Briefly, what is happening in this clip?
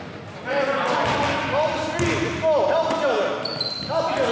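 Game sound of a basketball being dribbled and bounced on a hardwood gym floor, with players' voices calling out indistinctly, all echoing in a large hall.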